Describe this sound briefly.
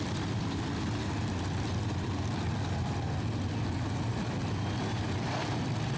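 A pack of dirt-track street stock race cars under race power, their engines making a loud, steady, blended drone as the field circulates.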